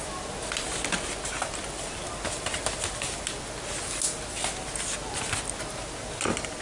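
Scattered light clicks and taps of hands handling a ThinkPad T500 laptop's plastic case and turning it over on the bench, with a louder knock about four seconds in and a short cluster about six seconds in.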